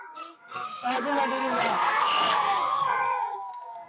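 A crowd shouting and cheering together, breaking out about a second in and dying away near the end.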